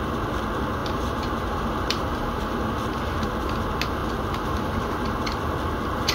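Sparse light clicks of small parts of a Tokyo Marui SAA .45 model revolver being handled, its barrel and a thin metal rod worked by gloved hands: four separate clicks a second or two apart, the loudest near the end, over a faint steady hiss.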